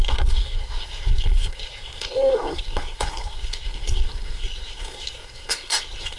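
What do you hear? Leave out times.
Chickens clucking now and then, with clinks of spoons against bowls during a meal.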